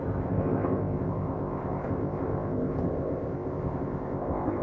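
Jet airliner flying overhead at altitude: a steady, even rush of engine noise that swells a little near the end.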